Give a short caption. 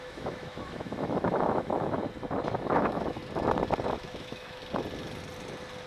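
Wind rushing over the microphone of a camera carried on a spinning swing-ride seat, coming in repeated gusts as the seat swings through the air.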